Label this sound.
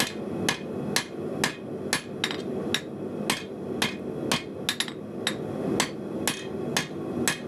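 hammer on anvil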